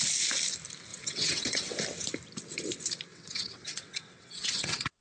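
Loud close-up rustling and crackling with many sharp clicks, uneven and in bursts, cutting off abruptly about five seconds in.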